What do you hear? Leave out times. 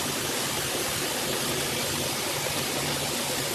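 Steady industrial machinery noise from a multi-deck board dryer: an even rushing hiss over a low hum.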